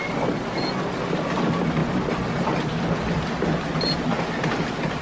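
Elevated train rattling along its tracks overhead, a steady clatter with a couple of brief high squeals.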